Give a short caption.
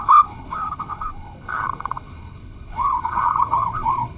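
Zebra dove (perkutut) cooing.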